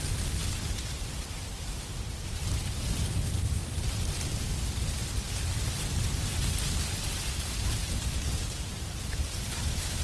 Tempelhof, Berlin, Deutschland - wind in oak tree
Berlin Tempelhof airfield, small oak tree in strong wind, dry leaves rattling
(SD702, DPA4060)